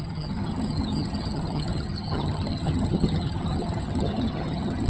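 Yamaha 20 hp outboard motor idling as a small boat comes in slowly.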